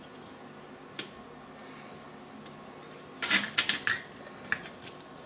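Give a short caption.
Scattered small metallic clicks and taps of binding posts and their nuts being fitted and tightened with a metal hand tool in a computer power supply's sheet-metal case.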